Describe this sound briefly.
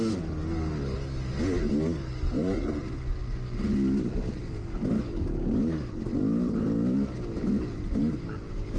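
Yamaha YZ250 two-stroke dirt bike engine ridden hard, its pitch climbing and dropping over and over as the rider works the throttle through the gears.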